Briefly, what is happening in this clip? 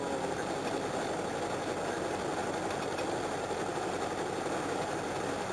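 Light aircraft's piston engine and propeller running steadily at low power while taxiing on the runway.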